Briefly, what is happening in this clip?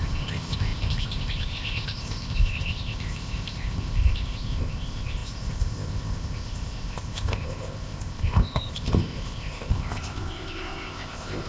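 Outdoor lakeside ambience.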